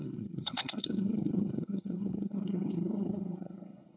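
Great tit nestlings giving a quick burst of four short, sharp begging calls about a second in. A louder low, steady drone runs underneath and fades out near the end.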